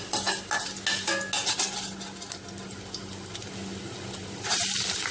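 A perforated steel spoon clinks and scrapes against a stainless steel pan, several times in the first two seconds, over the sizzle of chopped green chillies frying in hot oil as their water cooks off. About five seconds in the sizzle swells to a louder hiss.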